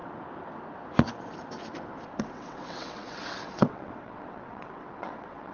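Handling noise on a desk: four sharp knocks, the first the loudest, and a brief rustle partway through, over a steady low room hiss.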